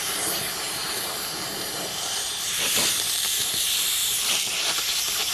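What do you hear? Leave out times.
Gas torch flame hissing steadily against a cast-iron bearing cap as it melts the old babbitt lining out of a steam engine main bearing.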